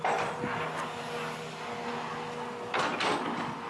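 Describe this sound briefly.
Long-reach excavator working: its engine runs with a steady hum.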